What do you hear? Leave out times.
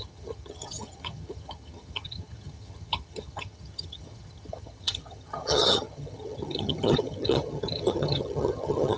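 Close-miked chewing of grilled chicken and rice, with many small wet clicks and lip smacks.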